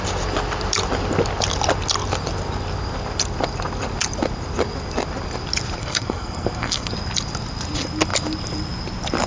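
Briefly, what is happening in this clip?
Close-miked chewing and biting of boiled pig ear, with frequent short crunches and wet clicks of the mouth.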